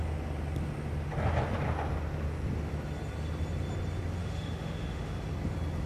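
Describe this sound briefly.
A steady low engine hum that does not change.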